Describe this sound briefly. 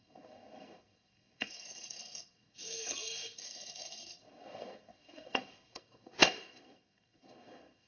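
Small hobby servo motors of a homemade useless machine whir in four short bursts as it opens its lid and pushes its toggle switch back. Between the bursts come a few sharp single clicks from the switch and the wooden lid.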